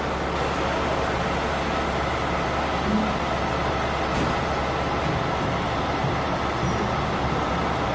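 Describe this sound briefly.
Fire trucks' diesel engines running in the station bay.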